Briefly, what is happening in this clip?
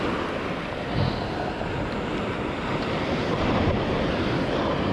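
Sea surf breaking and washing, as a steady loud rush, with wind noise on the microphone.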